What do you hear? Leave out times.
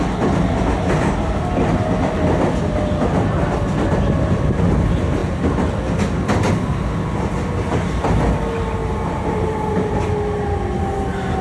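Meitetsu electric commuter train heard from inside the carriage while running: a steady low rumble of wheels on rail, with scattered sharp clicks from the track.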